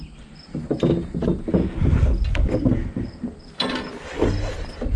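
Steel scaffold staging being handled: metal frame parts knock and rattle, with a sharper clank about four seconds in. Crickets chirp steadily in the background.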